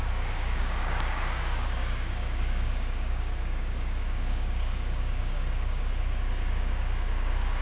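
Diesel engine of a MAZ-105 city bus idling, a steady low rumble heard inside the passenger cabin while the bus stands at a red signal.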